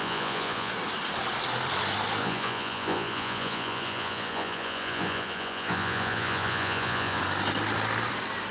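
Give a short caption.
Mahindra tractor's diesel engine working a front loader, its speed rising and falling repeatedly as the tractor scoops gravel and drives to the tipper truck.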